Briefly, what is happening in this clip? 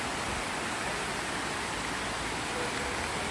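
Shallow mountain creek rushing over rocks and boulders: a steady, even rush of water.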